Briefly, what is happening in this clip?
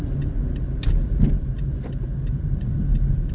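A car driving at road speed, heard from inside the cabin: a steady low rumble of engine and tyres.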